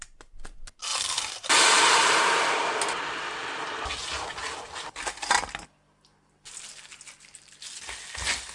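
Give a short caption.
Cooking sounds in quick cuts: crunchy handling of starch-coated chicken, soy sauce poured into a steel bowl, and long stretches of steady hissing sizzle.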